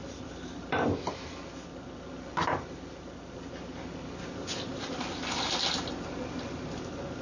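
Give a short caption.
Kitchen clatter: a spoon scraping and knocking against a small saucepan as filling is scooped out, with a few sharp taps and clicks from a plastic dumpling press being handled.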